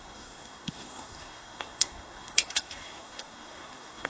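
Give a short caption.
Scattered light metallic clinks and knocks, some with a brief ring, as the hook and iron rod of a steel campfire pot hanger are fitted together.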